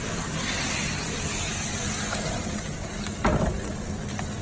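Steady hiss and low hum of a hot restaurant oven with meat roasting in it, and a single short metal clank about three and a half seconds in as the roasting tray is drawn onto the oven mouth.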